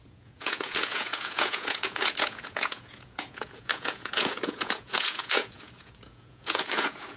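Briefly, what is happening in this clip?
Crinkling and tearing of a plastic MRE snack pouch of corn nuts being handled and ripped open. It comes in three spells.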